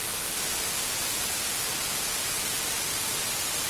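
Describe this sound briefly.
Loud, steady hiss of static spread across all pitches and strongest in the treble, with no speech or other sound through it: the audio of a corrupted recording.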